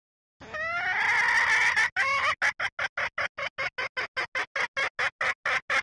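Red junglefowl hen calling: a drawn-out rising cackle, then a fast run of short clucks, about five a second, that cuts off suddenly. A recorded hen call of the kind used to lure junglefowl cocks.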